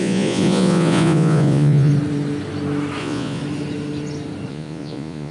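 A motor vehicle engine passing close by: its hum swells, drops in pitch about a second in as it goes past, then fades away.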